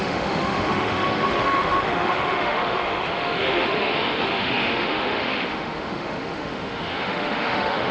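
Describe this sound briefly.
Airbus A380 jet engines at takeoff power: a loud, steady jet noise with steady whining tones running through it as the airliner rolls and lifts off.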